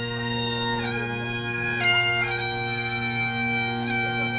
vianden, castle, pipe organ corp
On the castle terrace. A pipe organ group from the Czech Republic playing during the annual medieval castle festival.
Vianden, Schloss, Dudelsackgruppe
Auf der Schlossterrasse. Eine Dudelsackgruppe aus der Tschechischen Republik spielt während des jährlichen Mittelalterfestes.
Vianden, château, groupe de joueurs de cornemuse
Sur la terrasse du château. Un groupe de joueurs de cornemuse tchèques joue pendant le festival médiéval annuel au château.
Project - Klangraum Our - topographic field recordings, sound objects and social ambiences
Vianden, Luxembourg, 12 August 2011